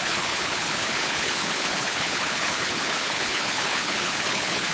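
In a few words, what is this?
waterfall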